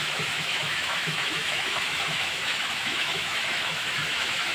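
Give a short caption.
Water pouring from an inlet pipe into a concrete koi pond: a steady splashing rush.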